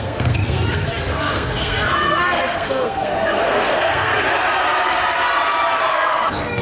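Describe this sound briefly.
Live court sound of a basketball game in a gymnasium: the ball bouncing on the hardwood floor again and again, under a steady mix of players' and spectators' voices in the hall.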